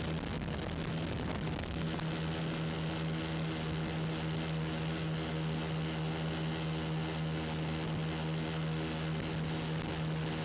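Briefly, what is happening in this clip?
The twin 9.5 hp Rotax two-stroke engines and propellers of a Lazair ultralight droning steadily in flight.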